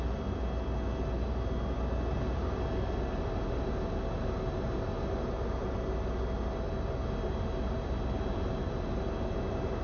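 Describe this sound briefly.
Turbine tour helicopter in cruise flight, heard from inside the cabin: a steady, loud low rumble of engine and rotors with a constant whine of several high tones on top.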